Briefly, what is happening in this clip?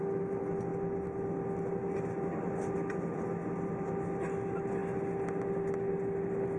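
Airbus A320's jet engines at idle heard from inside the cabin over the wing while the aircraft rolls on the ground after landing: a steady whine over an even rush of noise.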